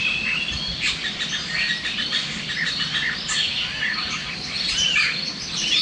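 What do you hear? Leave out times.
Several songbirds singing and chirping over one another in short trills and whistles, with a faint steady high trill of crickets underneath.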